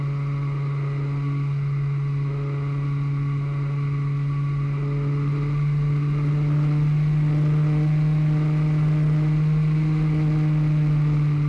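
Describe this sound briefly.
The ST Models Discovery RC plane's motor and propeller, heard from on board, running steadily at one pitch with wind rushing over the airframe.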